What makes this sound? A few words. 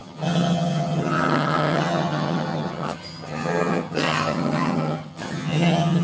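animal call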